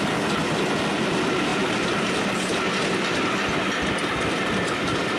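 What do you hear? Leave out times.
A rake of passenger coaches behind a steam train rolling past. The wheels make a steady rumble on the rails, with faint clicks from the rail joints.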